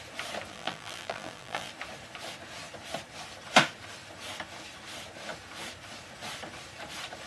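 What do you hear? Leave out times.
Sewer inspection camera's push cable being fed down a sewer line.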